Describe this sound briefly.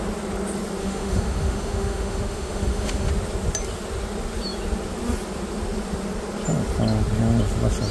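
Honeybees buzzing around an opened hive, a steady hum from many bees at once.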